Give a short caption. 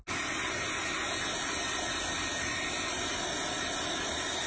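Water sloshing and splashing lightly as a baby monkey is washed by hand in a sink.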